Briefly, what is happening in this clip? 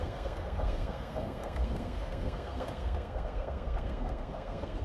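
Union Pacific 4014 steam locomotive and its train running alongside, heard from a moving car: a continuous rumble with wheel clatter over a deep, steady drone.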